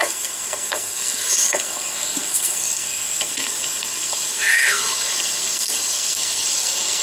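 Tire irons clicking and scraping against a scooter's front wheel rim as the tire bead is worked over it a little at a time, with a brief squeak about four seconds in.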